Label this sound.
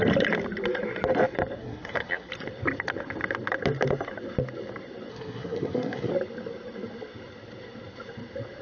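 diver bubbles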